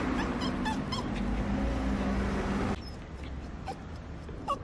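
Cairn Terrier whining and whimpering in short, high-pitched cries, several in quick succession at first and a louder whine near the end, as it frets while its owner is away. Under it a steady background rumble drops off sharply about three seconds in.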